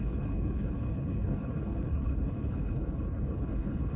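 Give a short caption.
Cabin noise of an Airbus A320 in its climb-out: a steady low rumble from the engines and airflow, with several steady high whining tones on top.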